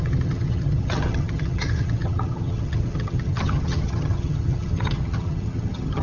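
Scattered light clicks and knocks of gear being handled in a sailboat's stern locker, about one a second, over a steady low rumble.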